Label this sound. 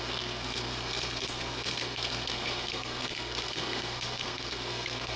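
clicking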